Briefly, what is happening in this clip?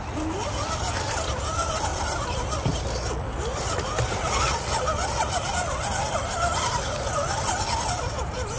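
Axial SCX10 1/10-scale RC crawler's electric motor and gear drivetrain whining as it crawls, the pitch wavering up and down with the throttle.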